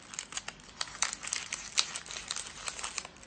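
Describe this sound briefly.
Wrapping paper around a small handmade paper-flower bouquet crinkling and rustling in the hands as it is folded and tied, in irregular crackles.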